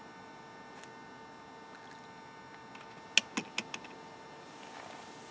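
Steady electrical hum, with a faint click about half a second in and a quick run of four sharp clicks a little past the middle.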